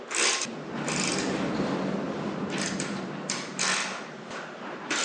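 Hand ratchet with a 3/16 hex bit clicking in several short bursts as small bolts are run in to fasten an air-intake elbow to its bracket, with light handling of metal parts between the bursts.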